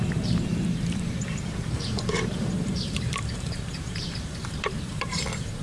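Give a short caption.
Soup ladled from a clay pot into a bowl: broth pouring and dripping off a metal ladle, with a few light clinks.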